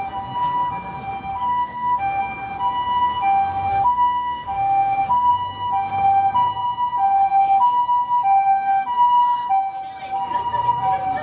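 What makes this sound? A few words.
ambulance siren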